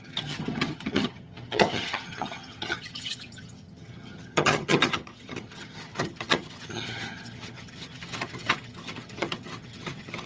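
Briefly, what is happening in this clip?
Electric drain-cleaning machine running loudly, its cable rattling in a grease-clogged kitchen drain line.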